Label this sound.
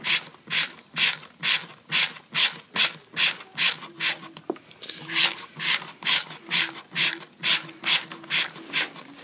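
model car wash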